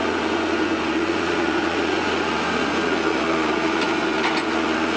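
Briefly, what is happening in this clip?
Diesel engine of a Cat 308 compact excavator running steadily under working load while it digs in mud, its pitch shifting a little as the hydraulics take load. A few short knocks stand out over the engine.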